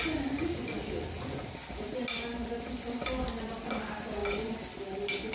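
A metal spoon stirring lamb and herbs in a clay tajine dish over a low sizzle as the meat browns. Several sharp clicks of the spoon against the earthenware come through, the loudest about two seconds in.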